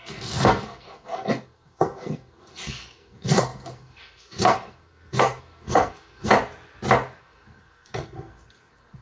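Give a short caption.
Kitchen knife slicing a peeled pineapple on a plastic cutting board: about a dozen separate cuts at an uneven pace, each ending in a sharp knock of the blade on the board.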